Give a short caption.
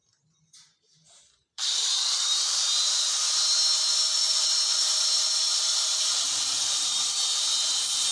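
Electric angle grinder running and cutting through a white PVC water pipe fitting: a loud, steady high whine with hiss.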